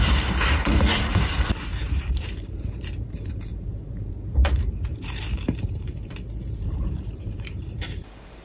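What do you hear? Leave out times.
Lemons handled from a wicker basket and put into a stainless steel pot of hot water on a gas stove to blanch them: rubbing and rustling.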